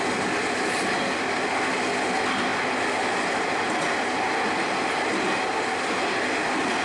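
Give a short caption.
Sanriku Railway diesel railcar running through a tunnel, heard from inside the car: a loud, steady rumble of wheels on rail and engine, echoing off the tunnel walls.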